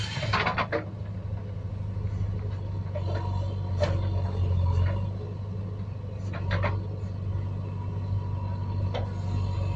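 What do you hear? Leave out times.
Plastic toy front loader scraping into a sand pile and tipping sand into a plastic toy dump truck: gritty scrapes, sand pouring and light plastic knocks several times, over a steady low hum.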